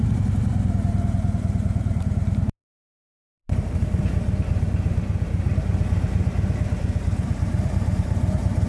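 A vehicle's engine running steadily on the move, a dense low rumble with a fast even pulse. The sound drops out completely for about a second, some two and a half seconds in, then carries on.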